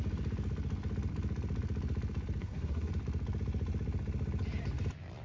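Motocross bike engine running steadily close by, with no clear revving, then stopping abruptly near the end.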